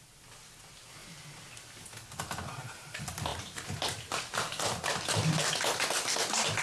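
Small audience clapping, starting about two seconds in with dense, irregular claps.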